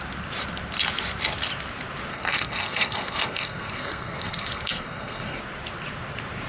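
Knife cutting and scraping through a fish being filleted: scattered soft scrapes and clicks, with one sharp click about four and a half seconds in.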